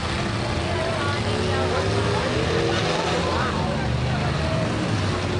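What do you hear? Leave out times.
Demolition derby cars' engines running and revving in the arena, heard under a grandstand crowd shouting and talking.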